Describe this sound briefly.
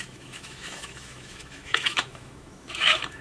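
Cardstock being handled and pressed together: light scattered paper rustles and clicks.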